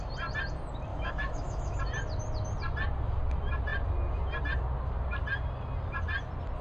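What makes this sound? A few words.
guineafowl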